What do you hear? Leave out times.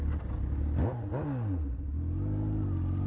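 Inline-four sportbike engine pulling away and accelerating.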